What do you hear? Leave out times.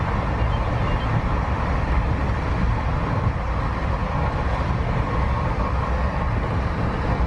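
Passenger train running at speed, heard from on board: a loud, steady rumble of wheels on rails and rushing air.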